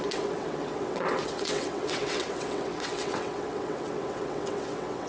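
Soft taps and rustles of gloved fingers handling moulded milk chocolates on parchment paper, with one sharper tap about a second in, over a faint steady hum.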